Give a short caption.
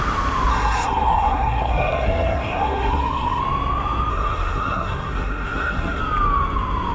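A siren wailing.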